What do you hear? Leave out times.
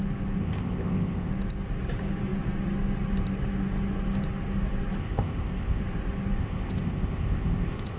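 Steady machine-like background hum with a few steady tones in it, such as a fan or electrical hum picked up by the microphone.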